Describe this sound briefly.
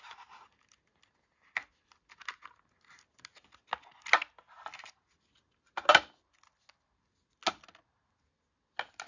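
A model locomotive's clear plastic case and packing insert being opened and handled: irregular clicks and taps of hard plastic with short rustles and scrapes.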